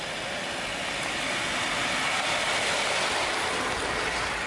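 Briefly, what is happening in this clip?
Steady rushing noise.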